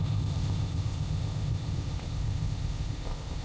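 Permanent-magnet DC motor spinning a flywheel wheel at a steady speed, giving an even low hum with a faint steady high-pitched whine above it.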